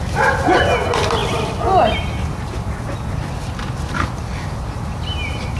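A dog barking and yipping a few times in quick succession, from about half a second in until halfway through; the rest is quiet outdoor background.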